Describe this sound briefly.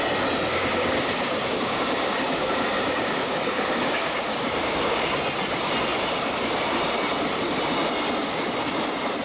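Long container freight train's flat wagons passing at speed, a loud, steady rush of steel wheels on rail.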